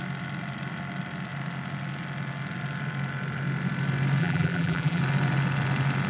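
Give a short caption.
Proheat 30,000 BTU diesel-fired heater running with its burner lit.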